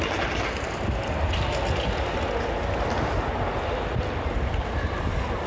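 Outdoor city ambience: a steady low rumble with a hiss over it, and a few sharp clicks near the end.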